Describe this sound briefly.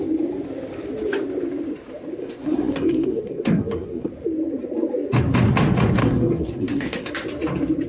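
Domestic pigeons cooing continuously, their low warbling coos overlapping. A few brief, louder bursts of rustling noise break in at intervals.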